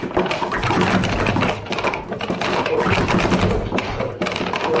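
Plastic sport-stacking cups clattering in a rapid, unbroken run of clicks as they are slid, stacked and collapsed into pyramids on stacking mats.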